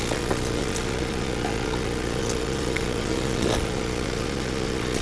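Steady low hum of a running engine, even and unchanging, with a few faint clicks and knocks.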